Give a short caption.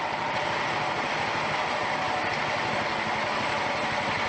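Engine of a homemade bandsaw mill running steadily during milling.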